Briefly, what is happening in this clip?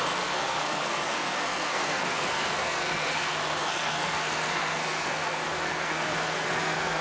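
Steady rush of road and wind noise from a car driving across a highway bridge, heard from inside the car.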